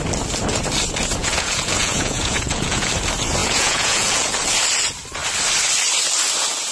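Skis or snowboard scraping down a hard, icy slope, a rough rushing scrape full of small clicks and chatter, with wind buffeting the microphone. The low rumble drops away about five seconds in and the scraping fades near the end as the rider slows.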